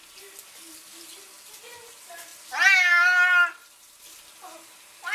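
Domestic cat meowing loudly twice while being bathed in a sink: two long, drawn-out meows that rise then waver, the first about two and a half seconds in and the second starting near the end.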